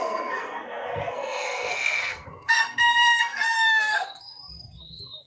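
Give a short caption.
Roosters crowing.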